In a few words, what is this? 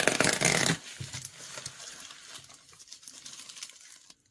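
packaging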